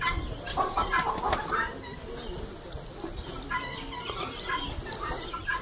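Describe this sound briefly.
Farmyard poultry, hens and helmeted guineafowl, calling in short bursts.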